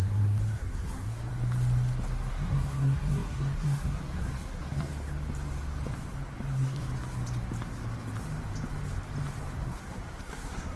Av. Panorama, Valle del Campestre, León, Gto., Mexico - Caminando por la acera del parque panorama.
Walking down the park sidewalk panorama.
I made this recording on February 27, 2020, at 6:53 p.m.
I used a Tascam DR-05X with its built-in microphones and a Tascam WS-11 windshield.
Original Recording:
Type: Stereo
Esta grabación la hice el 27 de febrero 2020 a las 18:53 horas.
27 February 2020, 18:53